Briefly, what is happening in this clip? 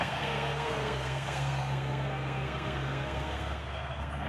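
New Holland skid steer loader's diesel engine running steadily under load as it digs and pushes dirt.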